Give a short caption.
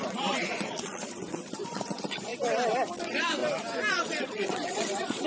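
Players and coaches shouting and calling out across a football pitch, the voices distant and overlapping. Several sharp knocks of a football being kicked.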